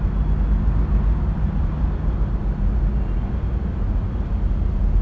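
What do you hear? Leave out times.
Diesel switcher locomotives' engines running, a steady low rumble with a few held low tones.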